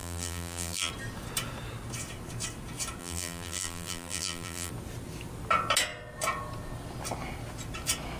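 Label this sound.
ratchet wrench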